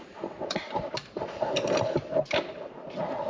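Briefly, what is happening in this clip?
Wiring-harness connectors and wires being handled and pushed together in an engine bay: irregular clicks, taps and rattles.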